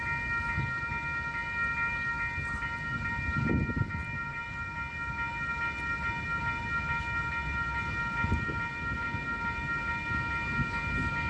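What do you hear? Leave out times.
Level crossing warning bell ringing steadily while the barriers are down, over a low rumble.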